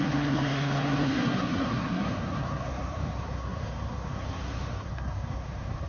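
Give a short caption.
Toyota Land Cruiser HDJ80's straight-six turbo diesel running steadily.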